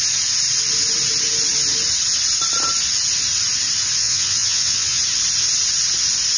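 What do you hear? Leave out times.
Pressure cooker letting off steam through its whistle: a steady, loud hiss that keeps going without a break.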